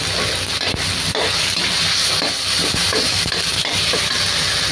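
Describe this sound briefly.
Sliced tomatoes and onions sizzling in hot oil in a wok, with a spatula stirring and scraping across the pan and making frequent short clicks and taps against it.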